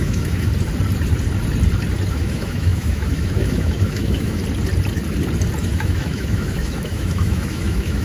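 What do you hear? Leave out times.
Steady rain falling.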